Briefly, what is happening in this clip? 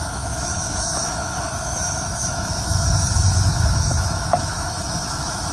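Steady chorus of insects droning.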